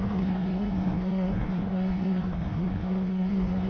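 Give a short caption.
Electric motor and pusher propeller of an E-flite Opterra flying wing droning steadily in flight, with wind rushing over the onboard microphone.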